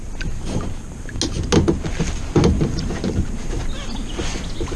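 A few irregular sharp knocks over low water noise as a bowfishing line is hauled in by hand over the side of a plastic kayak, bringing in a shot fish.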